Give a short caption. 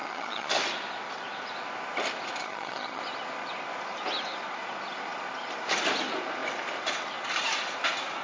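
Automated side-loader garbage truck working a recycling route.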